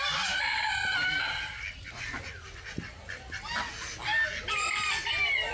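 Domestic fowl calling loudly. A long drawn-out call comes in the first second and a half, then a run of shorter calls from about four to five and a half seconds in.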